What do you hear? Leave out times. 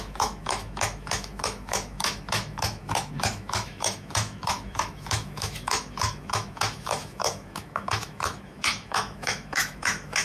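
Silicone pop-it fidget toys being popped bubble by bubble with a fingertip.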